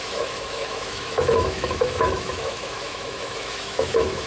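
Onions and ginger-garlic paste sizzling in oil in an aluminium pot while being fried until fragrant, stirred with a wooden spatula. The spatula knocks and scrapes against the pot in three short bursts, each with a brief metallic ring.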